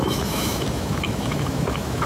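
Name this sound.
mouth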